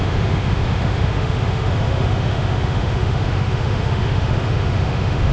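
A four-wheel-drive vehicle's engine running steadily while a ute stuck on a sand mound is being recovered.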